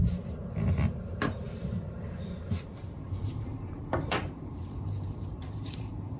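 Small objects being handled and set down on a tabletop: a low thump about a quarter second in, then a few light clicks and taps, two close together near the end.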